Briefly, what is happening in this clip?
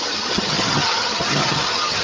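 Large band saw running steadily.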